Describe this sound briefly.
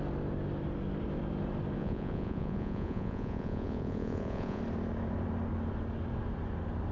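A motor vehicle's engine running continuously, its low hum rising and falling in pitch as it speeds up and slows down, over a steady rush of noise.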